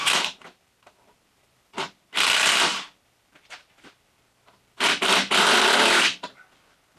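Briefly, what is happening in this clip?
Air tool run in short bursts.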